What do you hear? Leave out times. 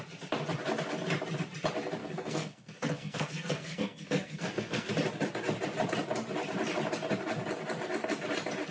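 Loud, steady mechanical noise like a running motor, starting suddenly and keeping on.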